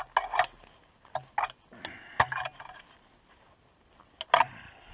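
Empty aluminum cans clinking and rattling as they are picked up and handled: irregular sharp clinks in small clusters, the loudest about two and a half seconds in and again about four and a half seconds in.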